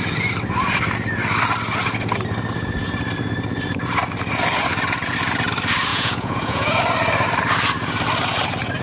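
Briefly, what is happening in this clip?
Small electric motors and plastic gearboxes of toy RC cars whining steadily as a red monster truck tows a blue stunt car by chains on concrete, with tyres and chains scraping along.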